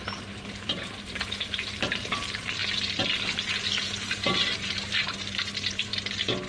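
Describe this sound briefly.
Hot oil sizzling in an aluminium wok over a wood fire, with a metal spatula and wire strainer clicking and scraping against the pan as fried tofu and tempeh are lifted out and ingredients are stirred.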